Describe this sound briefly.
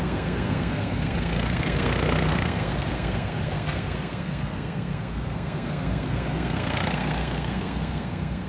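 Go-karts lapping an indoor track: a steady low rumble throughout.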